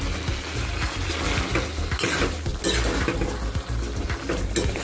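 A spatula stirs thick jackfruit curry in a metal wok on the stove, scraping and knocking against the pan a few times over a faint sizzle.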